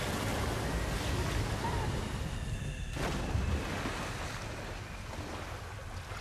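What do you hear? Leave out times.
Film sound of rushing, churning water filling a stone well: a steady hissing wash.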